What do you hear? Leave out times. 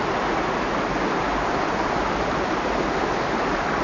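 Small river's current flowing steadily, an even wash of water noise with no breaks.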